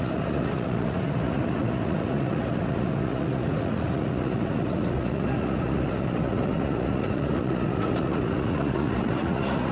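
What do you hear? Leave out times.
New York City Subway 4 train running at speed through the tunnel, heard from inside the car: a loud, steady rumble of wheels on rail with faint whining tones.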